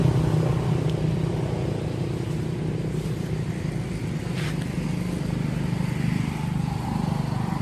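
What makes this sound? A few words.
vehicle engine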